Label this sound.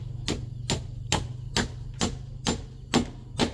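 hammer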